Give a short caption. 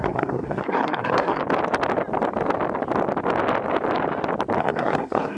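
Wind buffeting the camera microphone: a steady, loud rushing noise with no pause.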